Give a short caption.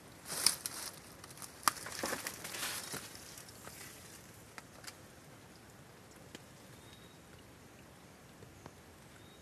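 Footsteps and rustling through dry leaf litter and undergrowth.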